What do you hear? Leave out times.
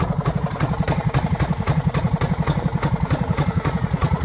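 Small boat engine running steadily at low revs, with an even, rapid chugging.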